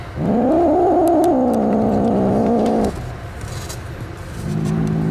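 Angry kittens growling: one long, wavering growl of nearly three seconds that rises and then falls in pitch, then a lower, steady growl starting near the end.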